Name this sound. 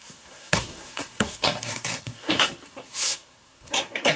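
rummaging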